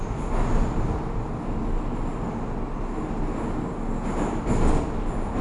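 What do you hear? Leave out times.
Cabin noise of an 81-556 NeVa metro car running through a tunnel: steady rumble of wheels on rail.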